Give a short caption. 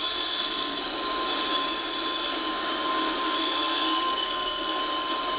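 Norfolk Southern double-stack intermodal train rolling past, a constant rushing wheel-and-rail noise with steady high tones over it. It is heard through a television's speaker, so it sounds thin, with no low rumble.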